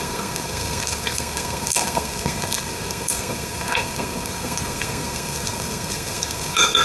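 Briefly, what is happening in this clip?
Metal cutlery clinking against a ceramic dinner plate during a meal: scattered sharp clinks, some with a brief ring.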